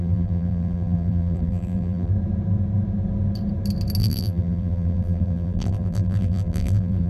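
Metal spatula clinking against a glass test tube: a quick run of ringing taps about three and a half seconds in as ammonium chloride powder is tipped in, then a few lighter clicks. A steady low rumble lies under it.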